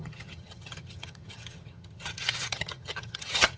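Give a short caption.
Foil wrappers and retail packaging of Pokémon trading card booster packs crinkling and tearing in the hands, in irregular crackles and short rips, over a steady low hum.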